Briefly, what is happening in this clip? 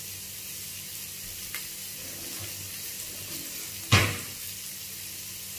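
Asparagus and baby carrots sizzling steadily in oil in a wok over a gas burner.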